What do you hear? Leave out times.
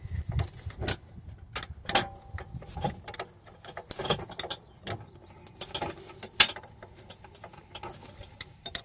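Steel spanner clicking and clinking against the nut of a car air-conditioning compressor's clutch plate as the nut is refitted and tightened: a long run of irregular, sharp metallic clicks.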